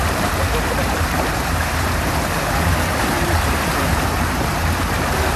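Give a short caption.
Motorboat running steadily at towing speed: a low engine drone under the steady rush of water churned past the hull.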